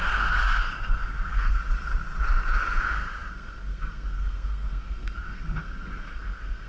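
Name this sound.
skiing wind noise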